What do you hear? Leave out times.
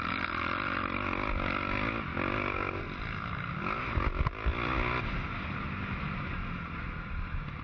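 Sport quad's engine heard from a camera mounted on the quad, ridden hard around a dirt motocross track.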